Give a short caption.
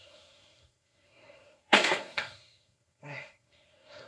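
A man's heavy, wheezy breaths and sharp exhales as he strains with his arms overhead.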